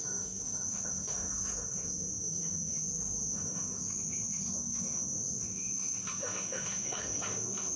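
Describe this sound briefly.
A steady, high-pitched chirring of crickets, under an American Pit Bull Terrier puppy eating a raw meat-and-bone meal from a steel bowl.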